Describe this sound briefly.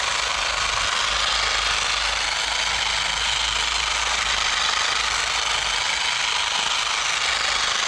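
Small electric garden tool running without a break as it cuts and scrubs at weeds, a steady rough whir.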